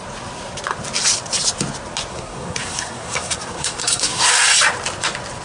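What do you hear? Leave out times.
Handling sounds of a metal binder clip and coin battery on a paper circuit: scattered small clicks and taps.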